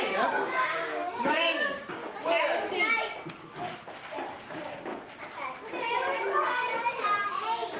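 A group of young children talking and calling out over one another in a busy jumble of high voices, easing off a little around the middle.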